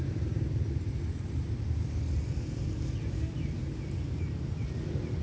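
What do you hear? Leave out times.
Steady low rumble of road vehicles idling at a closed railway level crossing.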